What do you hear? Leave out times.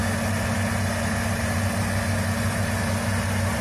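Komatsu hydraulic excavator's diesel engine running steadily at a constant speed.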